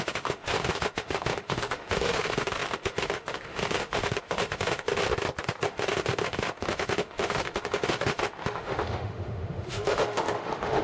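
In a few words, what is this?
firecrackers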